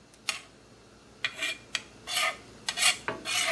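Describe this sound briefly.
Metal spatula scraping and pushing egg around a cast iron skillet in repeated short strokes, over a faint steady sizzle of egg cooking in butter.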